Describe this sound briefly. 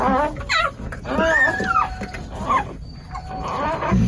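Doberman whimpering during whelping.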